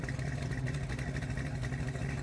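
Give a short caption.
Plymouth 'Cuda's V8 engine idling steadily through its exhaust.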